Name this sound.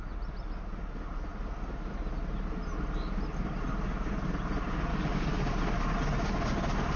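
steam train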